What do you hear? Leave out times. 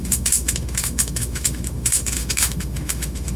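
Plastic infinity cube fidget toy being folded and flipped over and over in the hands, giving irregular clicks as its small hinged cubes snap together.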